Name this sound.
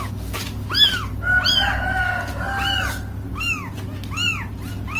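kitten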